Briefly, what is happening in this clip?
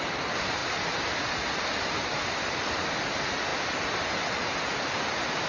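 Steady rushing noise of floodwater and heavy rain.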